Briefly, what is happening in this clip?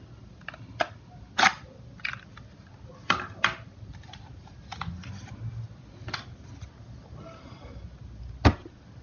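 Scattered sharp clicks and knocks of hard plastic as a cordless drill and its battery packs are handled, about fifteen in all, irregularly spaced.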